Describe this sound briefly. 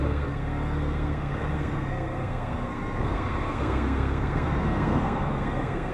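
Motorcycle being ridden at steady speed: engine running with a steady low drone under a dense rush of road and wind noise.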